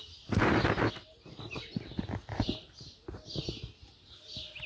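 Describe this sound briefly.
Birds chirping and calling throughout, with a short call repeated at a steady pace.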